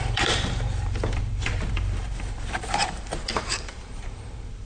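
Scattered light clicks and scrapes of a small screwdriver and hands working the plastic center switch bracket out of a Honda Gold Wing's dash, with a couple of sharper clicks near the start, over a steady low hum.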